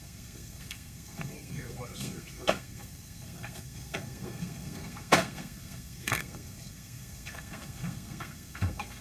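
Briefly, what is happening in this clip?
Room background with a steady low hum and faint voices, broken by several sharp clicks or knocks of handling.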